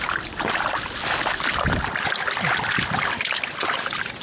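Shallow muddy water splashing and trickling in small, irregular splashes as a person wades through it and gropes in it by hand.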